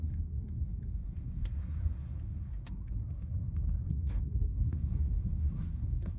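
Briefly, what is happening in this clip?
Inside a moving Toyota car: a steady low rumble of engine and road noise.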